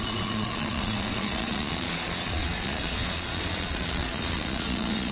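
Handheld angle grinder cutting through a tile, its blade running steadily in the cut with a loud, high grinding hiss over a low motor hum.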